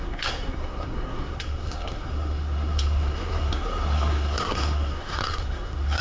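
Close-miked eating sounds: a few scattered short clicks and smacks from the mouth and hand as a fried soya chunk is picked up and chewed, over a steady low electrical hum.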